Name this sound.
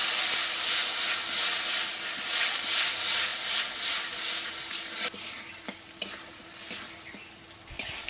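frying food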